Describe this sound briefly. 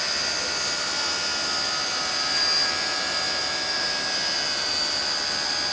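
CNC machining center milling a metal part: the spindle's steady high whine over the noise of the cutter in the metal.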